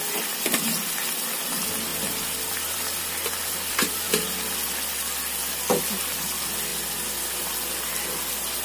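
Watery spice masala boiling in a pan, a steady bubbling sizzle with a few sharp pops about a half, three and a half and five and a half seconds in. The masala is being cooked down with water and salt before the boiled black-eyed peas go in.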